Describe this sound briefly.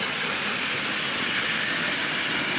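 Several battery-powered Plarail toy Shinkansen trains running at once on plastic track: a steady whirring rattle of small motors and wheels, with a few sharp clicks along the way.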